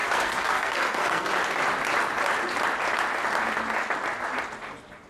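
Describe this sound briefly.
Audience applauding.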